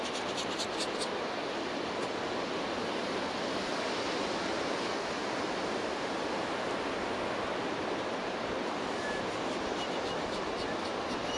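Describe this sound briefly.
Ocean surf breaking and washing up a flat sand beach, a steady wash of noise.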